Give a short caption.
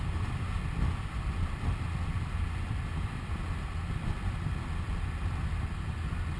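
BMW K1300S inline four-cylinder engine running at a steady cruise, mixed with wind noise on the microphone of the moving motorcycle.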